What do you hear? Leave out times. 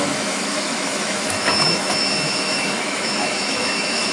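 Steady fan-like machine noise.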